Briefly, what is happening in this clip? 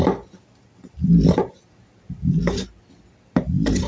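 Fire roll: a wooden hand board rolling a tinder roll back and forth against a plywood tabletop, a rubbing friction sound. First a few slow separate strokes.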